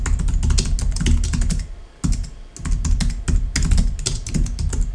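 Computer keyboard being typed on in quick, uneven runs of keystrokes, with a short pause about two seconds in, over a low steady hum.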